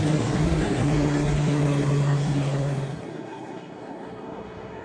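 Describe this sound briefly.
Buick 455 V8 pulling steadily at cruising speed, heard from inside the car with heavy road and wind noise.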